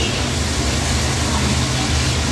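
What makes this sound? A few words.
frying food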